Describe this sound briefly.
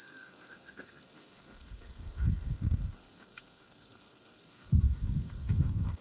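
A steady, high-pitched drone of insects in dry savanna bush.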